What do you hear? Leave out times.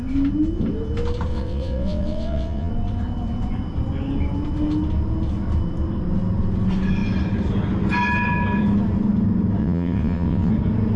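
Siemens Combino tram pulling away.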